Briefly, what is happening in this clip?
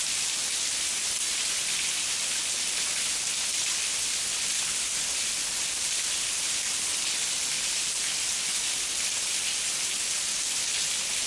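Heavy rain falling steadily, an even hiss with no thunder.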